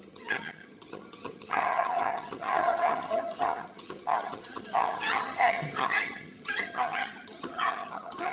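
A dog yelping and barking excitedly in quick, high-pitched calls, beginning about one and a half seconds in and continuing to the end, over a steady low hum that stops with a thump about five and a half seconds in.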